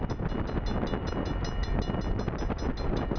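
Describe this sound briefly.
Wind buffeting the microphone over the sound of a distant approaching train.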